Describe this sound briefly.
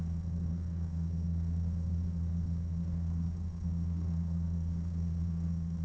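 Ikarus C42 microlight's engine and propeller droning steadily in cruise flight, heard from inside the cockpit. A faint steady high tone sits above the drone.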